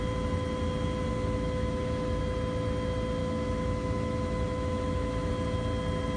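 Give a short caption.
UH-1 helicopter in steady cruising flight, heard from inside the cabin: a loud, even rumble of rotor and engine with a steady whine held on several pitches above it.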